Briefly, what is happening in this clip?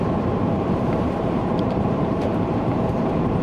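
Steady cabin roar of an Airbus A330-300 on approach, heard from a window seat beside the wing: engine and airflow noise.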